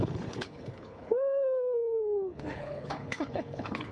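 A person's voice giving one long high cry of about a second near the middle, falling slightly in pitch, with rustling and light knocks around it.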